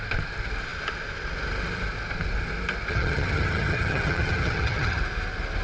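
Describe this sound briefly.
Go-kart engine running at racing speed, its pitch rising and falling as it accelerates out of corners and lifts into them, over a low rumble of wind on the microphone.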